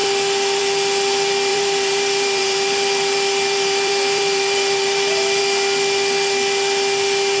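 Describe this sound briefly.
Electric vacuum cleaner running steadily: a constant motor hum with a fixed whine over the rush of air.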